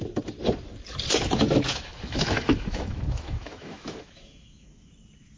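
Plastic Igloo cooler lid being opened and shut as a bluegill goes into the cooler: a run of knocks and thumps lasting about four seconds.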